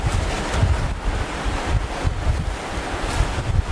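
Low, uneven rumble with a faint hiss: background noise picked up by the lectern microphone.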